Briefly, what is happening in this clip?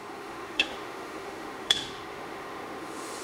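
Kitchen utensils clinking and knocking against a ceramic bowl and a cast iron skillet, with one duller thump.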